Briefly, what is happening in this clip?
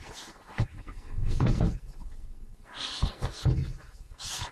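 Irregular thumps, knocks and rustling from a handheld camera being carried and bumped about inside a boat's cabin and up through the hatch.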